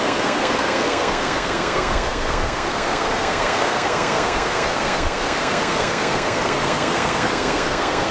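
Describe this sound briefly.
Steady rushing of wind and Lake Superior surf, with a few low gusts buffeting the microphone.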